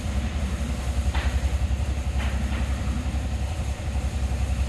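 An engine idling nearby, a steady low rumble with a fast, even pulse, with a few short scrapes of a small hand tool trimming wet mortar about one and a half and two and a half seconds in.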